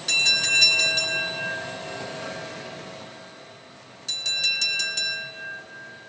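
A bell rung in two quick bursts of several rapid strokes each, the first just after the start and the second past the middle. Each burst goes on ringing and slowly fades after the strokes stop.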